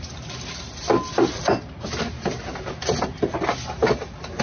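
Unpacking a dual monitor stand: three sharp knocks in quick succession about a second in, as the bagged metal pole is laid on a wooden desk. Lighter rustling and bumping of cardboard and plastic packaging follow as parts are taken from the box.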